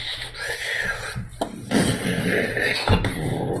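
Bristle brush scrubbing oil paint across a stretched canvas in a few back-and-forth strokes, each a short dry hiss with brief pauses between, and a soft thump near the end.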